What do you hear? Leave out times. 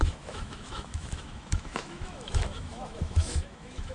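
Irregular low thumps and sharp knocks from someone walking and moving about with a body-worn camera on a dirt path, with faint voices in the background.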